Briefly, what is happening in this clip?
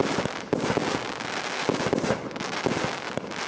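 A 36-shot, 1.2-inch consumer fireworks cake firing: a rapid, near-continuous string of launch shots and aerial bursts.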